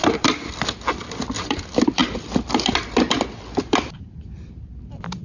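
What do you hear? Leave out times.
Thin black plastic seedling tray crackling and popping as a gloved hand presses down into its cells.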